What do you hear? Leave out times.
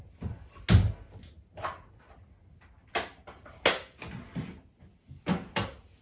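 A string of separate household knocks and thumps, like doors and cupboards being opened and shut.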